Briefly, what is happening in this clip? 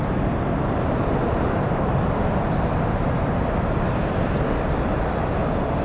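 Jet airliner engines running.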